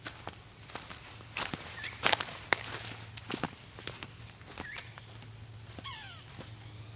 Walking on Trail in Spring with Birds
Walking on a forest trail in spring